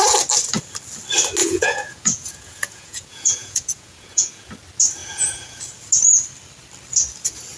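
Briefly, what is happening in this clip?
Hands working at a bicycle's drop handlebar: scattered small clicks and rustles.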